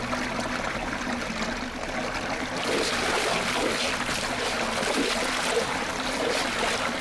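Pond water splashing and sloshing against the base of a small wooden dock as a lure is worked close to the surface, a continuous irregular trickling and slapping.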